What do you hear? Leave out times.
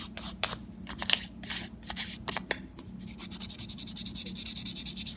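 Fine 1000-grit sandpaper rubbed by hand over a wooden revolver grip panel, smoothing out the scratch lines left by 500 grit. It starts as a few irregular scratchy strokes.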